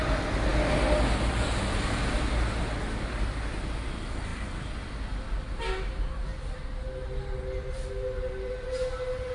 Fulong St., Gongliao Dist., New Taipei City - Traffic noise
traffic noise, Rode NT4+Zoom H4n